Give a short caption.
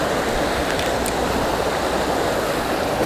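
Shallow mountain stream rushing over rocks, a steady wash of running water close to the microphone.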